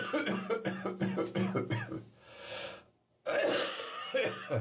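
A person's hacking morning coughing fit, the cough becoming slightly drier. A long run of rapid, harsh coughs is followed about two seconds in by a drawn breath in, then a second bout of coughs.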